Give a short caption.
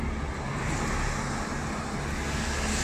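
Steady engine rumble and tyre noise of a car driving on a wet road.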